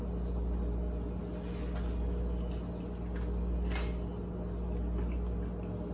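Steady low hum under a person eating: quiet chewing of coco bread and jerk chicken, with a few soft clicks from the mouth or a plastic fork.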